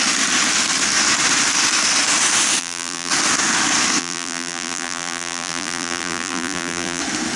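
N-gauge model of a Keihan 1000 series electric train running close past on track, a steady whirr and rattle of motor and wheels that fades as it moves away. A few sharp clicks come near the end.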